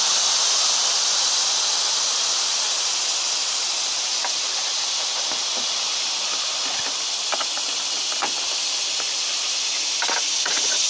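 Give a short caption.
Scattered light clicks and taps of a tape measure and marker being handled against a plastic boat hull, over a steady high-pitched hiss that slowly swells and eases.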